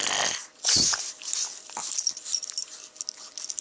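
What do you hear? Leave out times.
Chihuahuas play-fighting at close quarters: a busy run of short sniffing, mouthing and scuffling sounds.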